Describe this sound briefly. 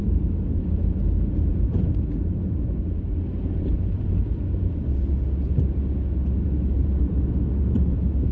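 Steady low rumble of a car's engine and tyres on the road, heard from inside the cabin while driving.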